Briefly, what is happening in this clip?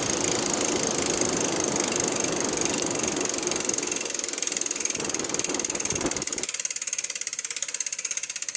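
Bicycle rear-hub freewheel ticking steadily as the bike coasts.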